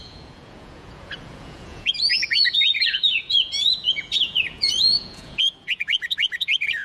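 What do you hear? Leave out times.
Red-whiskered bulbul and Oriental magpie-robin singing.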